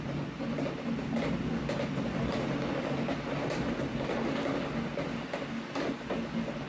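Heavy rain falling steadily, with irregular sharp ticks of drops striking a hard surface close by.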